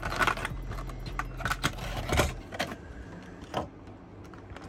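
Clear plastic blister packaging clicking and crackling as it is handled, with the clicks thinning out after about two and a half seconds and a single sharper tap near four seconds as it is set down.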